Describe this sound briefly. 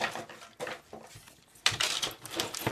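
Craft supplies being handled on a tabletop: light clicks and taps as packs and small items are moved and set down.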